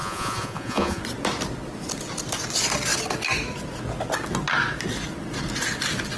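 Paper rustling and crinkling as a small cardboard jewellery box is gift-wrapped by hand, with a few sharp clicks and taps from the box being handled, the loudest about three and four seconds in.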